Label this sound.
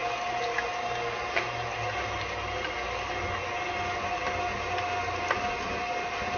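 stand mixer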